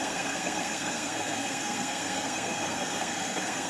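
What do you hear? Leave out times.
Steady background hiss with a faint machine-like hum, unchanging throughout; the hands squeezing dough in water make no distinct sound of their own.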